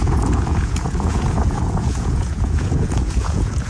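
Footsteps walking on dry, grassy turf, with irregular light clicks over a low rumble that slowly fades.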